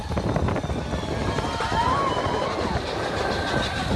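Big Thunder Mountain Railroad mine-train roller coaster running along its track, heard from on board as a steady loud rumble and rattle of the train. A brief wavering squeal rises and falls about two seconds in.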